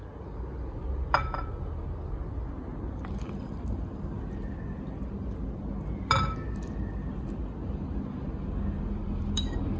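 Chopsticks and white ceramic bowls clinking three times, each a sharp knock with a short ring, amid soft stirring of broth as noodles are tipped from one bowl into another.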